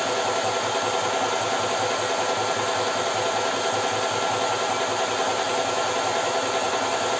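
Portable 12-volt electric PCP air compressor running steadily while filling an air rifle through its hose: a loud, even motor drone with a fast regular pulse from the pump strokes and a thin steady whine.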